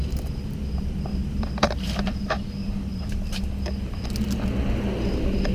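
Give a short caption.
Low rumble and scattered clicks and rattles from a bicycle being wheeled and mounted, heard through a camera fixed to its handlebars, over a steady low hum and a faint, evenly pulsing high chirp.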